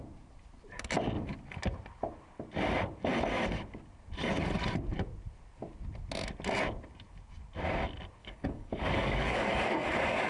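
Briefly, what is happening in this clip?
Cordless power drill boring a hole through wood framing.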